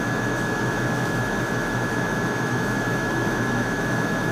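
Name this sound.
electrical hum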